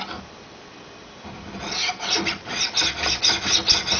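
Flat hand file rasping across the mouth of a .50 BMG brass case that sticks up out of a trim die, filing the excess brass flush with the top of the die to trim the case to length. The strokes begin about one and a half seconds in and come quickly and rhythmically, growing louder.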